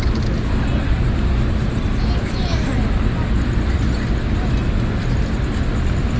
臺灣大學綜合體育館, Da’an Dist., Taipei City - Outside the stadium
Outside the stadium, There are activities performed within the stadium, The cries of the masses
Da’an District, Taipei City, Taiwan, 25 July 2015, ~19:00